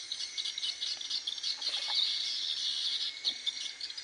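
Dense insect chorus: a shrill, high chirring that flickers rapidly without a break.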